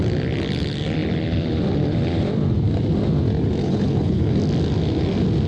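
Several flat-track racing motorcycles running together in a pack on a dirt short track. Their engines rise and fall in pitch as the riders work the throttle through the turn.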